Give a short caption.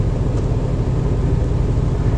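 Steady low hum and rumble inside a car cabin, the background sound of the car running.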